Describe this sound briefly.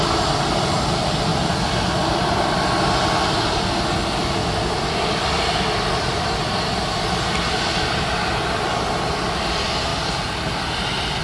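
Jet airliner landing and rolling out along the runway.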